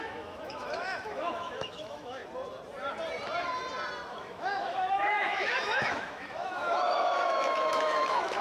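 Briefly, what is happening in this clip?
Men shouting on a football pitch during play.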